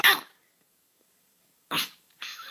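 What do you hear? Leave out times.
Chihuahua barking.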